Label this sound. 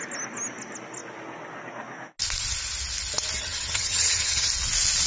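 frying food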